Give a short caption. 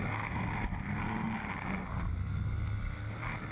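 Stihl FS 130 brush cutter's 4-MIX engine running at high throttle, heard close up from the operator's chest.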